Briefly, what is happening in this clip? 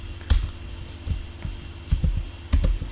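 Computer keyboard typing: a few irregular key clicks over a steady low hum.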